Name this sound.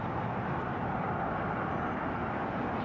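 jet airliner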